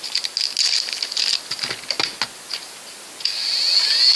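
Clicks and crinkles of foam darts and a plastic bag being handled. About three and a half seconds in, a click, and a Nerf Sonic Barricade's flywheel motor, on its stock three AA batteries, spins up with a high whine that grows louder. Its sound is quiet next to a modded blaster's.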